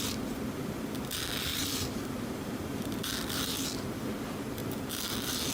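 Knife blade drawn through the flesh of a ripe mango half, scoring it in a grid: faint soft slicing strokes, about one every two seconds.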